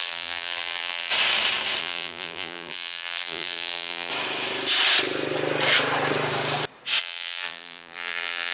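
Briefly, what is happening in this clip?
Leaf-spring steel cleaver blade being ground and sanded in a series of short bursts cut one after another, ending in a longer steady stretch of grinding as sparks fly off the edge.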